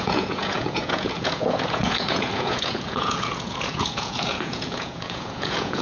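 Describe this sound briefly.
A person biting into and chewing chicken wings close to the microphone: a dense run of small crunches and mouth clicks.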